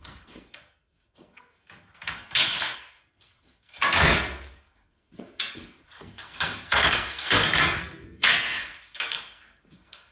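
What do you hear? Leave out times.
Wooden wall studs being knocked and pulled loose by hand in a small room: irregular knocks and bangs of wood, with stretches of scraping and rubbing between them.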